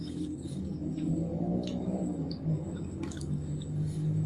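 Close-up chewing of a mouthful of rice and orek tempe, with wet mouth smacks and scattered clicks.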